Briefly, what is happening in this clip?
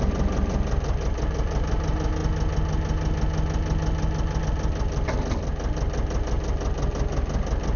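Wheel loader's diesel engine running while the machine drives with a heavy round bale on its pallet fork, a rapid, even chugging.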